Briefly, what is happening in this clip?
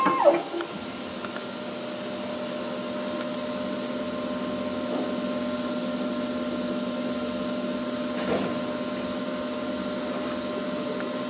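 Pfaff 8312 ultrasonic cut-and-seal machine running with a steady hum as fabric is fed through and cut and sealed.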